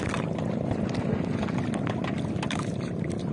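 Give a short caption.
Water sloshing and dripping around a small wooden outrigger boat while a fishing line or net is hauled in over the side, with scattered sharp knocks against the hull.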